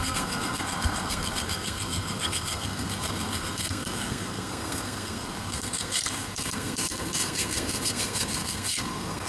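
Small hand file rasping against the edge of a die-cast metal toy car body in quick, short, faint strokes. A few stronger strokes come in the second half.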